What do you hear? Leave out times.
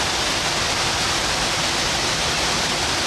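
Steady, unbroken rushing noise, like running water.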